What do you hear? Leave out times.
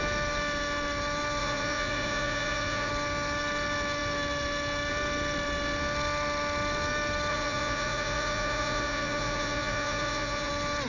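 Multiplex EasyStar RC model plane's electric motor and propeller running with a steady whine, heard through the onboard camera.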